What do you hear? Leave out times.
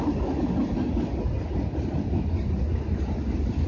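Freight cars of a CSX mixed freight train rolling past close by: a steady, loud rumble of steel wheels on rail with repeated clacks over the rail joints.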